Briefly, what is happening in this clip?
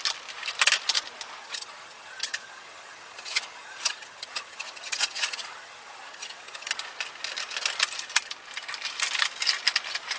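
Plastic RC truck body shell being lifted off and fitted back onto its chassis: irregular plastic clicks, taps and rattles.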